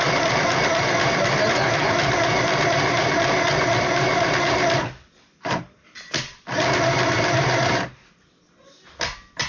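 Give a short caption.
Compact electric sewing machine stitching in runs.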